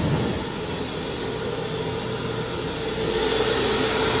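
Portable carpet-cleaning extractor's vacuum motors running with a steady whine and a thin high tone. It grows louder about three seconds in.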